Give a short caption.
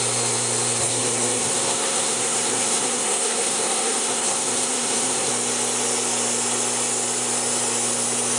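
Wood-Mizer portable band sawmill running, its engine droning steadily under the dense hiss of the band blade sawing through a log.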